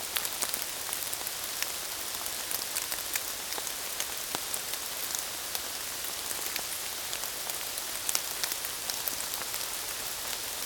Barneville-sur-Seine, France - Rain
Rain is falling in the woods. It's a soft ambiance, even if this rain is quite boring for us.